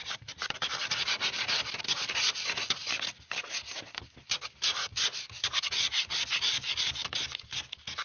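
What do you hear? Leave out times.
Ice being scraped off a car windshield in quick, repeated scratchy strokes.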